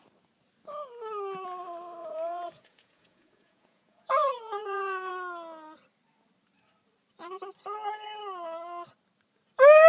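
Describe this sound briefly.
Basset hound crying in long, drawn-out wails, about six in a row, each sliding down in pitch.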